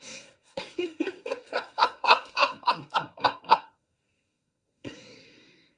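A person laughing: a run of about a dozen quick, evenly spaced laughs over some three seconds, starting about half a second in, followed by two short, quieter sounds near the end.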